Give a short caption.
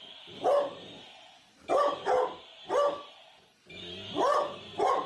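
Large dog barking at a walking toy dinosaur, about a dozen sharp barks, mostly in quick groups of two or three.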